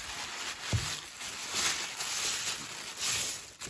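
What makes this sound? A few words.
paper bag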